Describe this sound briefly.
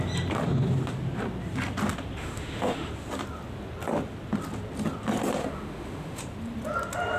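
Small sharp clicks and taps as earrings are handled and fitted at the ear.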